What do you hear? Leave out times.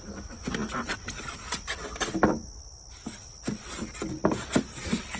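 Plastic cooler legs and styrofoam packing being handled: rubbing and scraping of styrofoam with a few sharp knocks.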